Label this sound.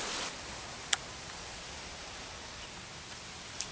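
surf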